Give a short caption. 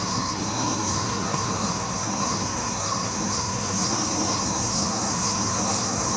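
Insects chirping, a high, evenly pulsing trill that keeps going throughout, over a low steady hum.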